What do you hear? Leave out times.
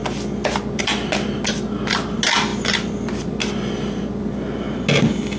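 Steel trowel scraping and tapping thinset mortar onto the back of a ceramic tile, a quick series of clicks and scrapes, as more mortar is added behind a tile that sat low.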